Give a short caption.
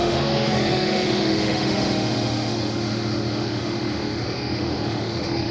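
Racing jet boat's engine at full throttle as the boat speeds past.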